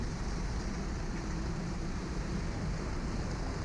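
Steady, loud low rumble of motor vehicle engines running, with no distinct events.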